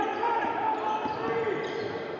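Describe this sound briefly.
Busy basketball gym: many overlapping voices of spectators and players, with a basketball bouncing on the court floor again and again.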